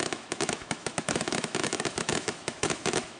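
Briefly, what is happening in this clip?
Aerial fireworks shells bursting in a dense, almost unbroken barrage of bangs and crackling, loud throughout.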